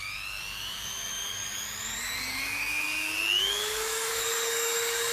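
Kkmoon 180 W handheld rotary tool (a Dremel-style electric grinder) switched on and running free with no bit in work. Its motor whine rises steadily in pitch over about four seconds as the speed is turned up, then holds steady: the tool works.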